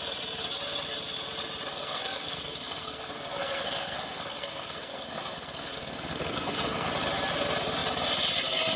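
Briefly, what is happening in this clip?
Homemade circular saw bench running, its large blade ripping a mahogany log lengthwise into planks. The noise is loud and steady.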